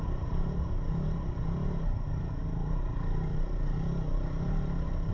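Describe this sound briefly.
Yamaha WR250R dual-sport motorcycle's single-cylinder four-stroke engine running steadily while riding, with wind and ride noise.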